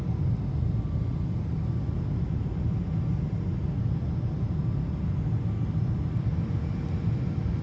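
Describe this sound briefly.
Jet airliner cabin noise on landing approach: a steady low rumble of engines and rushing air heard from inside the cabin, with a faint steady whine over it.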